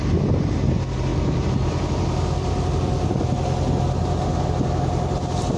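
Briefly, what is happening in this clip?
Steady low hum of a moored fishing boat's diesel engine running at idle.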